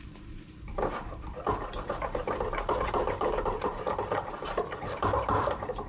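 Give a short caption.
Wire whisk beating a flour-and-water coating mix in a stainless steel bowl.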